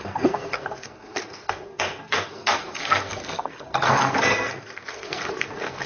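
Irregular metallic clicks and scrapes as a screwdriver pries copper winding wire out of a transformer's steel core clamped in a vise. A denser stretch of scraping comes about two and a half to four and a half seconds in.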